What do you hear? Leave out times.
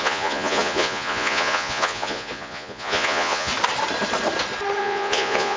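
Bag-in-box wine carton packing machinery running: a dense mechanical rattle and clatter from the conveyors and carton-handling mechanism.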